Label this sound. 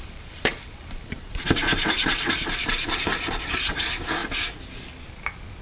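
glue pen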